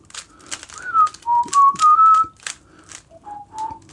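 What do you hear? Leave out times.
A man whistling a wandering tune in short phrases while the layers of a Rubik's Cube click in quick runs as he turns them.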